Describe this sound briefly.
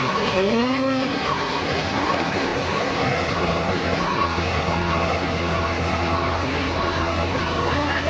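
Pickup truck engines idling in a truck pull staging lane, with people talking.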